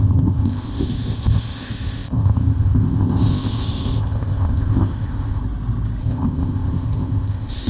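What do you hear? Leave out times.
Small fishing boat's engine running steadily under way in choppy water.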